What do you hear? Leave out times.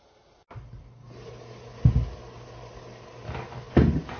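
Cooking sounds at a stovetop pot: a steady low hum under scattered clicks and knocks of the pot and utensils.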